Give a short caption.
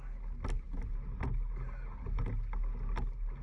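A rowing eight under full racing pressure: a steady rush of water along the hull and wind on the lens.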